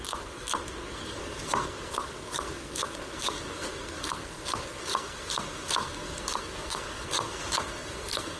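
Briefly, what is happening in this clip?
A cleaver chopping green onions on a wooden chopping board.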